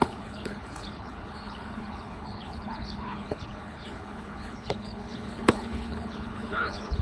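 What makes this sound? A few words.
tennis racket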